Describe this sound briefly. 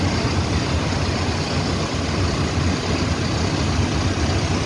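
A vehicle's engine idling steadily, heard from the cab through an open window, mixed with the wash of surf breaking on the beach.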